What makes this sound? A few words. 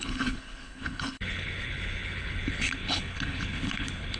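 scuba bubbles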